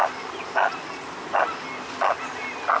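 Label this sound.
bittern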